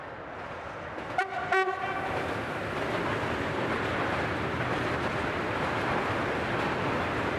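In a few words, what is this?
freight train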